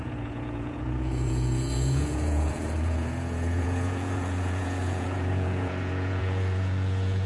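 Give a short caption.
1997 Johnson 25 hp two-stroke outboard motor driving a small aluminum boat.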